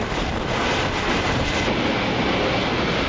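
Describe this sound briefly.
F-35B Lightning II's F135 turbofan jet engine running at high power with its lift fan engaged for a short takeoff: a loud, steady rushing jet noise.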